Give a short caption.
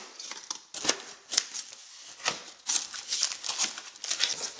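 A cardboard Lego set box being torn open, with tearing, rustling and crinkling of cardboard and packaging.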